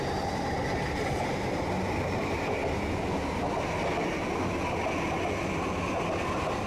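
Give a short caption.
Electric train running through a station.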